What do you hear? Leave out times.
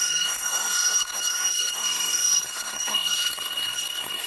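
CNC vertical milling machine cutting a metal block under flood coolant: a steady high-pitched cutting whine over the hiss of coolant spray.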